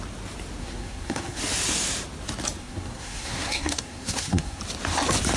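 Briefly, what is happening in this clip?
Cardboard box and packaging being handled.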